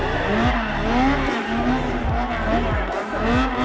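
Car engine revving hard and falling back over and over while the car drifts sideways, with tyres squealing and scrubbing on the asphalt.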